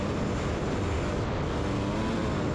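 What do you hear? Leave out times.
Off-road racing dirt bike and quad engines running and revving, their pitch rising and falling over a steady noisy din.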